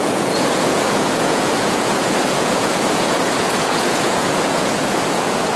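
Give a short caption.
Soft wind over a reed marsh with water lapping at the shore, heard as a steady, even hiss. A few faint high chirps come through now and then.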